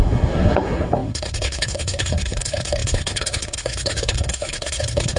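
Wire whisk beating a runny egg, mustard and vinegar mixture in a glass bowl: rapid, even strokes clinking against the glass. This is the base of a homemade mayonnaise before the oil goes in. A couple of knocks come just before the whisking starts.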